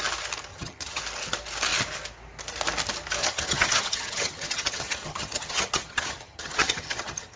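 Aluminium foil being pulled open and crumpled by hand: an irregular run of crinkles and crackles as a foil wrap is peeled back.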